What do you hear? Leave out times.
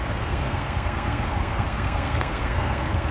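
Freight train's diesel locomotives approaching, a steady low rumble that grows slowly louder.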